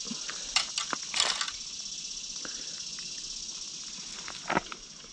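A steady high-pitched insect chorus, with a few brief crackling rustles of handling close to the microphone about a half and one and a half seconds in and a sharp click about four and a half seconds in.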